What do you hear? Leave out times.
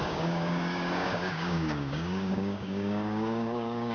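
Rally cars driving a special stage flat out: engines revving up and dropping back at each gear change, several times over.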